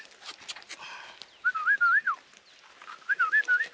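A person whistling two short warbling phrases, the pitch flicking quickly up and down, calling a dog that has wandered off.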